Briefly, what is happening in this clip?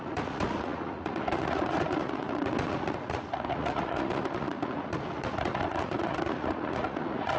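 Aerial fireworks display.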